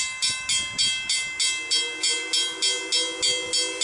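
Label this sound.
crossing bell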